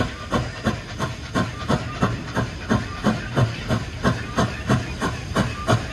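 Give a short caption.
East Broad Top 2-8-2 No. 16 steam locomotive working under steam: a regular exhaust chuff that quickens and grows louder as the engine gets moving.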